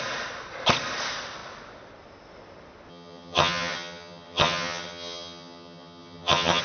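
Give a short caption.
Airsoft gun shots: single cracks at irregular intervals.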